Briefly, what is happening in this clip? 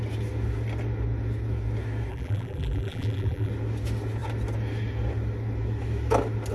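Steady low mechanical hum inside a vehicle cabin.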